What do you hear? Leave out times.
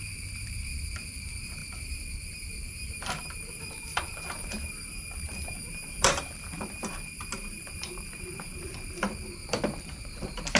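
Irregular clicks and knocks of hand tools and metal parts as a Lambretta scooter is worked on, over a steady high-pitched insect drone.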